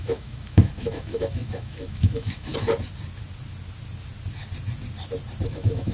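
Pencil drawing on a sheet of paper: faint, quick scratching strokes, with a few sharper taps.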